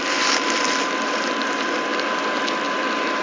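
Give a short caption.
Forge blower forcing air into a freshly lit coal fire.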